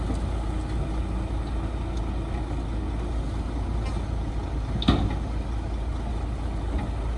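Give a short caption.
Heavy construction machinery running steadily, a deep diesel rumble whose engine note shifts now and then, with one sharp clack late on.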